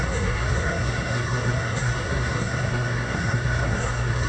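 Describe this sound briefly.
Backyard chicken-run ambience.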